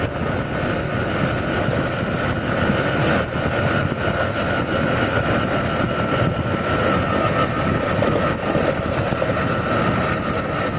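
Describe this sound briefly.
Motorcycle riding along at a steady road speed: a steady mix of engine, wind and road noise with no change in pace.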